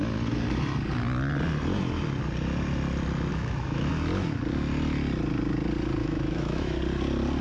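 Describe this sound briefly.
Motocross motorcycle engines revving, their pitch rising and falling again and again as the bikes accelerate and shift.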